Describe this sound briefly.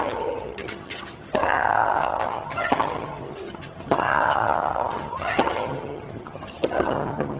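Tennis rally.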